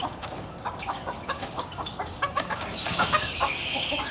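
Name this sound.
chicken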